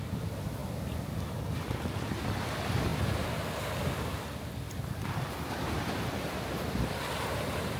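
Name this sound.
ocean waves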